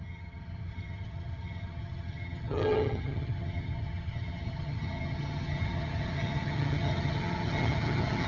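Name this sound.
freight train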